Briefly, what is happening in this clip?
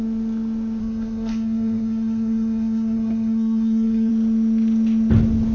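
Hydraulic waste compactor running with a steady hum.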